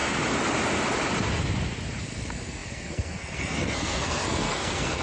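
Small sea waves breaking and washing up a sandy shore. The wash swells loudest about half a second in, eases off, and builds again near the end, with wind buffeting the microphone.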